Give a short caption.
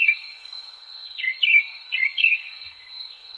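A small bird calling in about a dozen short chirps, often in pairs, over the steady high-pitched buzz of insects in a garden.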